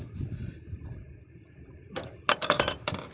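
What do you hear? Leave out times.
Steel adjustable wrench clinking against the brass flare nut and service valve of an air conditioner's outdoor unit as the nut is tightened to stop a refrigerant leak. Scattered metallic clinks.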